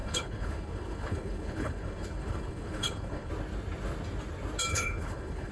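Dishes and glassware clinking as they are handled at a kitchen sink: a few light clicks, then a double clink with a brief ring about four and a half seconds in, and a knock near the end.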